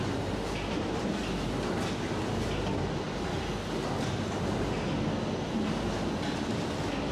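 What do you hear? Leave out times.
Carrot packing line running: the bagging machine and conveyors give a steady mechanical clatter.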